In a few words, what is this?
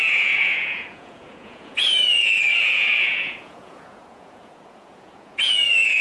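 hawk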